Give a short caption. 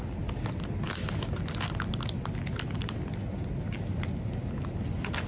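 Hands squeezing and pressing a zip-top plastic bag of mashed strawberries in liquid: irregular plastic crinkles and soft wet squishes, over a steady low hum.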